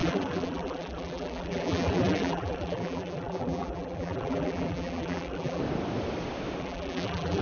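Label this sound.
water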